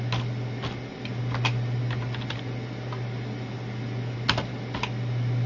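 Computer keyboard being typed on: a dozen or so irregular key clicks, spaced out as if picked one at a time, over a steady low hum.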